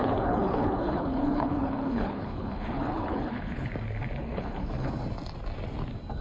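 1/10-scale RC rock crawler's 540 brushed motor and gearbox whining as it crawls over rocks, the pitch wavering up and down with the throttle, with stones crunching under the tyres and wind on the microphone.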